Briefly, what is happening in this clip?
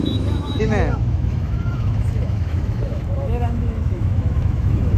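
Street background: a steady low rumble of traffic, with scattered voices nearby.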